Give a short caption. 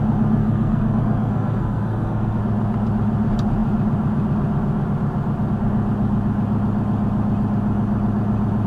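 Car cabin noise while cruising at a steady 42 mph: an even drone of engine and tyre noise that holds level throughout.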